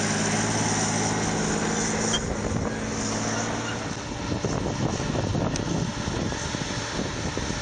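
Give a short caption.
John Deere 8420 tractor's six-cylinder diesel engine working hard under heavy load, pulling a cultivator through the soil at full depth.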